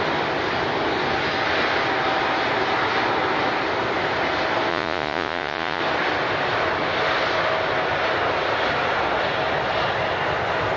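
Airliner engines running with a steady rush of noise and a faint, thin whine.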